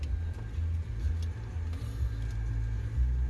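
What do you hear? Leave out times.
Jeep driving on an unpaved trail: a loud, uneven low rumble with a few light knocks and clicks.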